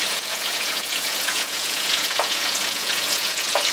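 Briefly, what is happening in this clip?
Small Japanese freshwater crabs (sawagani) deep-frying in hot oil: a dense, steady crackle and sizzle, with a few sharp clicks.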